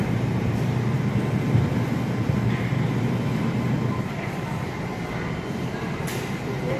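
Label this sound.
store ambience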